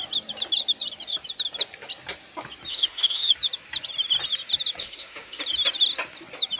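A brooder full of native chicken chicks peeping continuously, many short high cheeps overlapping several times a second. A short burst of rustling noise comes near the end.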